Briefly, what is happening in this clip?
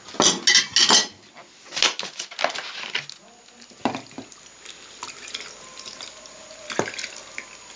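Metal spoon and knife clinking against a glass jar and a ceramic plate as pieces of green pepper are pushed into the jar.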